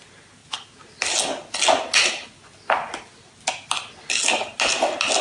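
A spoon stirring a dry mix of ground almonds and icing sugar in a bowl, making short, irregular scrapes and rustles against the bowl.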